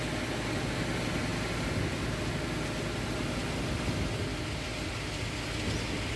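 Diesel truck engine running steadily: a low rumble under a broad, even hiss.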